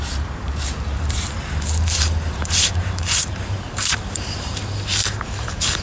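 Chef's knife slicing the membrane and fat away from a raw beef liver: a series of short, crisp cuts, the sharpest about three and a half seconds in.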